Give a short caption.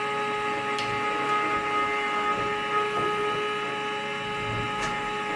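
Electric motor of a Ladies First automatic chicken coop door running with a steady whine as it drives the door panel down to close.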